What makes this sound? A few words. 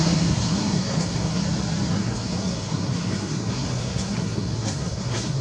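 vehicle engine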